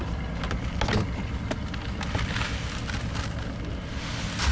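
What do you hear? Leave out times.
Irregular knocks, taps and scrapes of chum buckets, a bait tray and a wooden stick being handled on a fibreglass boat deck.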